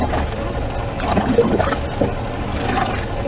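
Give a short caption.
Rigid inflatable boat drifting at sea: a steady low rumble of wind and water against the hull, with a few light knocks and clicks.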